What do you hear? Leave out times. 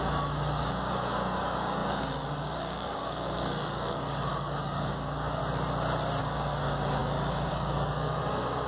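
Gas-engine stump grinder running loudly and steadily, its cutter wheel grinding into a 20-inch cottonwood root.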